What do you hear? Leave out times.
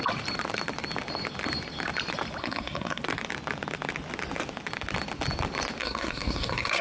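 Carp sucking floating bread off the water's surface: a scatter of small slurping clicks and smacks.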